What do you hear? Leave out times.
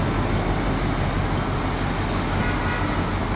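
Steady low mechanical rumble with a fast, even beat in the low end and a haze of noise above it.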